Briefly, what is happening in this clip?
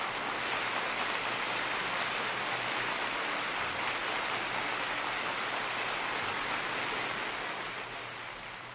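Studio audience applauding after the orchestra's final chord.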